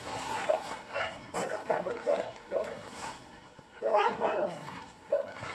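Dogs barking: short barks come one after another at varying pitches, with the busiest run about four seconds in.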